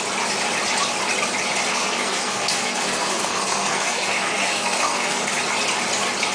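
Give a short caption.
Steady bubbling and trickling of water from an aquarium's aeration and filter equipment.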